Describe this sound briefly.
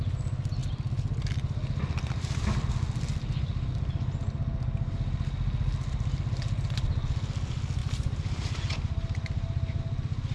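Tuxedo cat crunching dry kibble, heard as scattered crackly clicks over a steady low rumble.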